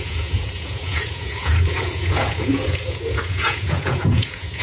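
A spatula stirring egg pieces through thick curry gravy in a pan, with scattered scrapes against the pan and faint sizzling from the simmering gravy. One scrape, a little after four seconds, is louder than the rest.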